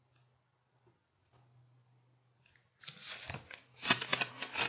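Rustling, crackling handling noise with many small sharp clicks as the rifle and its scope are moved, starting about three seconds in and loudest near the end.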